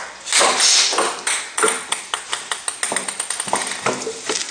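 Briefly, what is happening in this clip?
Table tennis ball struck back and forth in a rally, a series of sharp clicks off the paddles and the table.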